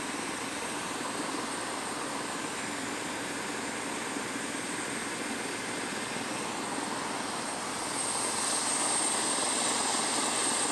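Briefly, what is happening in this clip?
MBB-BK117C2 (EC145) helicopter's twin turboshaft engines and rotor running steadily on the ground: a continuous rush with a high turbine whine.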